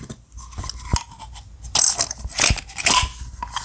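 Silver rounds and a plastic coin tube clicking and clinking as the coins are handled and loaded into the tube: a string of sharp clicks, some with a short metallic ring, the loudest about two and three seconds in.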